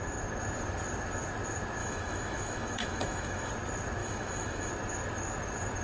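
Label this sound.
knife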